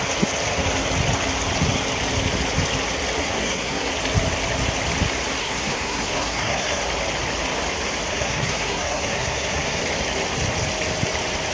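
Steady, even outdoor rushing noise, with irregular low rumbles underneath.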